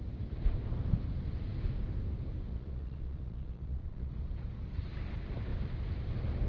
Nantian, Daren Township, Taitung County - Morning seaside
Morning seaside, Bird call, Sound of the waves
28 March 2018, ~08:00